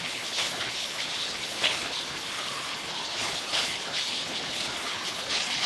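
Heavy rain falling steadily, with an occasional louder drop striking close by.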